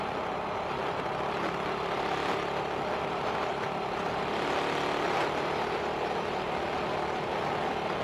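Suzuki Raider 150 motorcycle running at a steady pace while being ridden, its engine under a steady rush of wind and road noise.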